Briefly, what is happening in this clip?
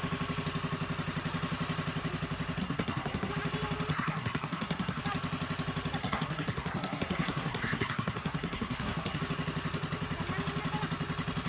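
Outrigger fishing boat's engine running steadily with an even, rapid beat.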